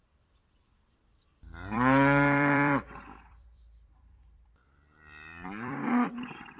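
A cow mooing twice: first a loud, steady moo of about a second and a half, then a second moo that rises in pitch and breaks off near the end.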